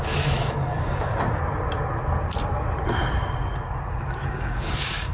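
Soft swishing and rustling of hands brushing over a tabletop and handling small pieces of costume jewellery, with one short, sharp click about two and a half seconds in.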